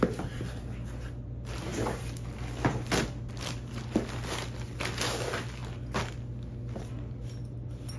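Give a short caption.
Packaging being handled by hand while unpacking a cardboard box.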